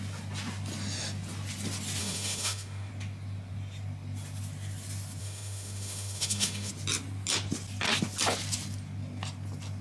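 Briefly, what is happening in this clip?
Scattered light clicks, taps and scrapes of small hand tools working a burn hole in a laminate floor.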